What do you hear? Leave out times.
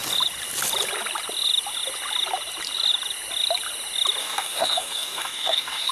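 Wildlife ambience of small calling creatures: a steady high-pitched buzz.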